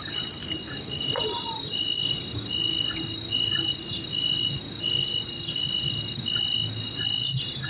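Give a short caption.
Night insects, crickets, calling.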